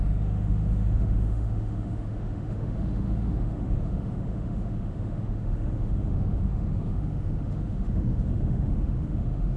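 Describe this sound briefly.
Engine and road noise heard from inside a moving vehicle.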